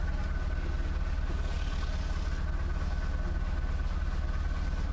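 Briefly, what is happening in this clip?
Large marine diesel engine idling steadily and loudly, with a steady deep rumble and a faint high whine over it.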